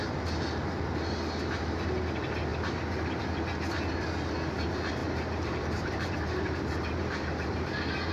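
Cab noise of a Mercedes-Benz Atego diesel box truck cruising at steady speed: a constant low engine drone mixed with tyre and road noise.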